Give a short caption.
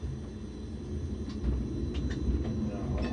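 Bybanen light rail tram (Stadler Variobahn) running, heard from on board.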